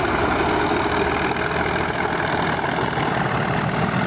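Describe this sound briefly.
Several diesel locomotives, led by an English Electric Class 37, thrash at full power as they haul a train away and past. The heavy engine noise grows louder.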